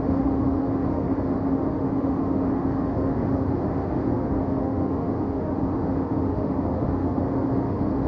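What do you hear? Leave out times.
Steady low rumble of downtown city traffic ambience.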